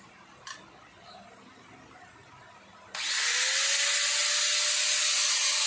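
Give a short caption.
A few light knocks.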